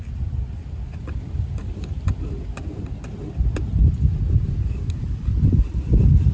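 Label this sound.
wind noise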